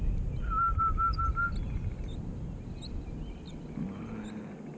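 Wind buffeting the microphone with a low rumble that eases off after about three seconds. About a second in, a bird whistles a quick run of five even notes, with faint chirps from other birds.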